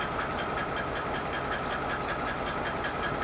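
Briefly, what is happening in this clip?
ALCo RSD-16 diesel-electric locomotive's 16-cylinder ALCo 251 engine working as it approaches with a loaded train of hopper cars.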